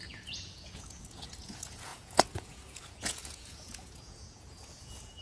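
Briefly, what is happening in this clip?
Footsteps crunching on a forest track.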